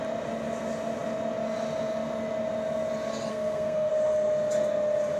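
Translohr rubber-tyred tram running along its guided track, heard from inside the rear driving cab: a steady running hum with an electric motor whine that falls slowly in pitch.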